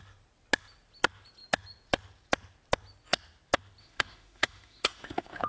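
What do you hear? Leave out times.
A bushcraft knife being driven down into the top of a short round log to split it for kindling.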